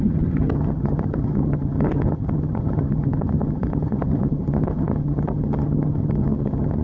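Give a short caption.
Surface noise of an old Dictabelt telephone recording.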